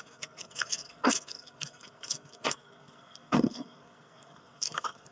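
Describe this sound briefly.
Plastic supplies and containers being handled and set down on a shelf: scattered light clicks and knocks.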